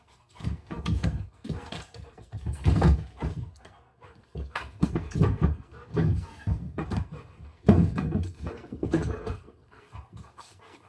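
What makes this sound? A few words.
dog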